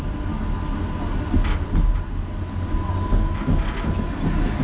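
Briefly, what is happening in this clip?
Electric tram running along its track: a steady low rumble with irregular clicks and knocks from the wheels on the rails.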